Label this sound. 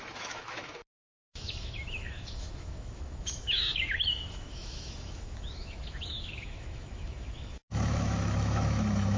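truck engine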